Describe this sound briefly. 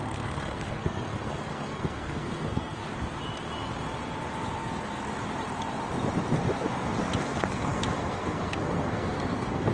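Lamborghini Aventador's V12 idling steadily.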